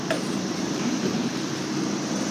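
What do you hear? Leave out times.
Steady street noise: a hum of traffic and city background, with a few light clicks.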